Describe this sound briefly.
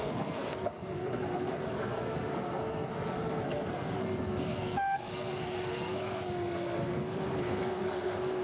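Heavy diesel engine of a truck-mounted cable-logging tower yarder running under a steady mechanical noise, its pitch stepping up and down repeatedly as it works.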